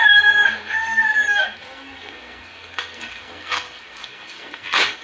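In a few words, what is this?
rooster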